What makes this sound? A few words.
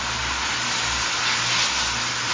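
hiss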